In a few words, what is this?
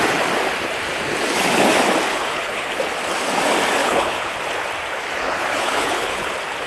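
lake waves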